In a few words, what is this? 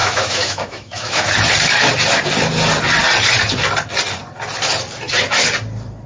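scraping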